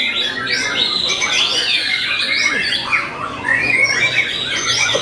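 Several caged white-rumped shamas (murai batu) singing at once, a dense, unbroken run of quick notes sweeping up and down.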